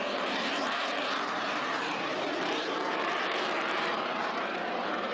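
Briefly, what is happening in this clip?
F-22 Raptor's twin Pratt & Whitney F119 turbofan engines sounding a loud, steady jet noise as the fighter banks through a display pass.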